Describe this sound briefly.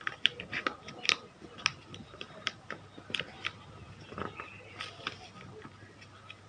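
A sheet of paper being folded and creased by hand.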